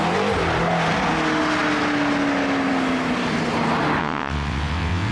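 Loud sports car exhaust as a car accelerates away, the engine pitch rising, then held and slowly falling as it passes. About four and a half seconds in the sound changes abruptly to the deeper note of another car's engine, which rises briefly near the end.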